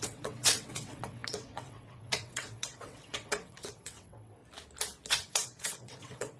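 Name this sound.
slime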